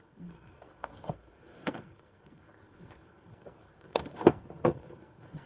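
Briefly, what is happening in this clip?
Scattered light knocks and clinks of a plate, jars and other camp-kitchen items being handled and set down on a table.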